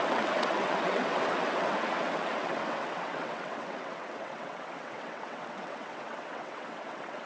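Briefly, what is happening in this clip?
Mountain stream rushing over boulders and small cascades, a steady rush of water.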